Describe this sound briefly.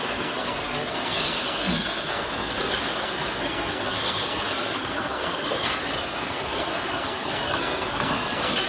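Automatic edible-oil bottle filling line running: a steady mechanical clatter from the filler and conveyors, with a faint high whine and occasional short clicks.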